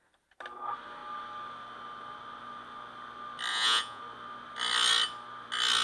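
Electric chainsaw chain sharpener: its grinder motor switches on about half a second in and runs with a steady hum, then the grinding wheel bites the chain's cutters four times in short, harsh grinding passes.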